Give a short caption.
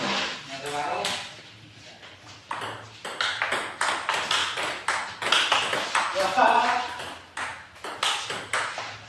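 Table tennis rallies: a ping-pong ball clicking off rubber paddles and bouncing on the table in quick exchanges, with short pauses between points.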